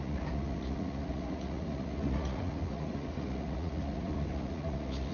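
Steady low room hum, with a few faint, short scrapes of a scalpel blade paring a callus on the sole of the foot.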